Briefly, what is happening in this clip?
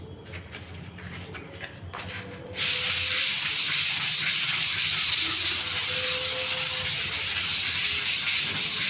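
Dried wall putty being sanded by hand with 180-grit sandpaper on a block.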